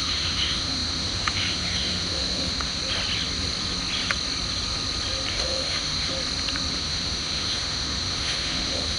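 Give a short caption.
Steady, high-pitched insect chorus.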